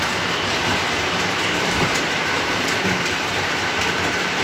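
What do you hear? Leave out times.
O-scale model freight train, pulled by a Williams by Bachmann Burlington diesel, running at low power on three-rail track: a steady whir of motor and rolling wheels with light clicking from the rails.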